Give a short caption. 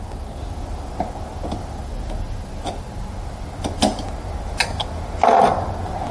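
Hand tools working in a car's engine bay: scattered clicks and clinks of a socket wrench on a long extension.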